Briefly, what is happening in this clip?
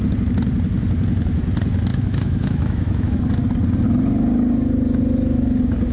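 Kawasaki KFX sport quad's engine running under steady throttle while riding a dirt trail.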